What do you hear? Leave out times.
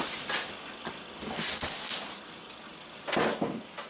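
Irregular knocks, scuffs and rustles of a large cardboard box being carried over and set down on a table.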